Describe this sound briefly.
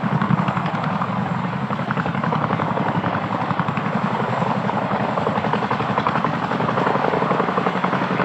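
CH-47 Chinook tandem-rotor helicopter hovering close by, its rotor blades beating rapidly under a steady high turbine whine.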